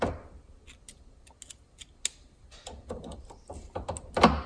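Irregular small metallic clicks and ticks of snap ring pliers and a steel snap ring being worked into the groove of a bronze raw water pump housing, the ring that holds the pump bearing in place. A louder clack sounds just after the start and again near the end.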